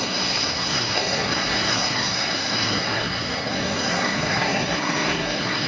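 Boeing F/A-18F Super Hornet's twin General Electric F414 turbofans running at low power as the jet taxis: a steady, loud jet noise with a constant high whine.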